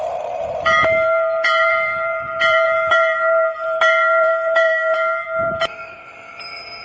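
Large brass temple bell rung by hand with its clapper: about seven strikes over five seconds, each ringing on into the next, starting about half a second in after a steady hum. A higher-pitched bell tone rings on near the end.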